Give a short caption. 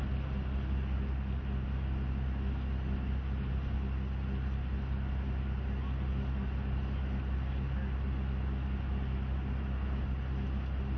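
Heavy diesel engine running steadily, with a high whine over its rumble.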